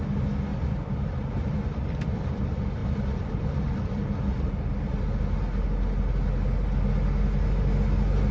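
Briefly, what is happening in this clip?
A vehicle's engine and road noise heard from inside the cab while driving at steady speed on a highway, a continuous low drone.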